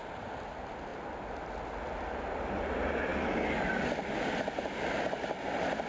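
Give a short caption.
Train running past on the nearby track.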